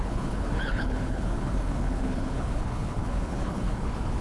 Berlin: Vermessungspunkt Friedel- / Pflügerstraße - Klangvermessung Kreuzkölln ::: 20.03.2011 ::: 04:20